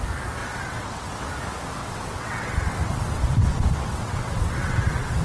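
A crow cawing three times, about two seconds apart, over a low rumble that grows louder near the end.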